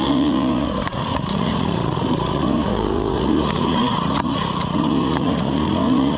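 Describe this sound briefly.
Dirt bike engine heard close up from the bike itself, revving up and down again and again as the throttle is worked over rough trail, with scattered sharp knocks.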